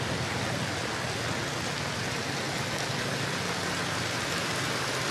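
Heavy tropical rain falling steadily onto a wet street and standing water.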